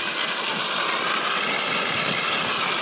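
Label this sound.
sled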